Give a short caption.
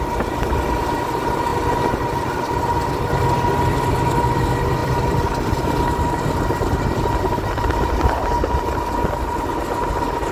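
BNSF GE C44-9W diesel locomotive running at speed alongside, a steady rumble with a steady high whine over it, mixed with road and wind noise from the pacing vehicle.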